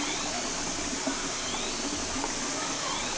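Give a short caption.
Steady rush of a shallow, rocky forest stream.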